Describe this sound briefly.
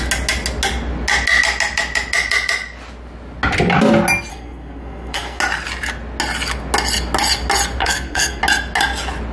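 A metal spoon scraping and tapping against a small stainless steel saucepan in rapid clinks and scrapes as thick cream sauce is scraped out into a stainless steel mixing bowl; a few strikes ring briefly.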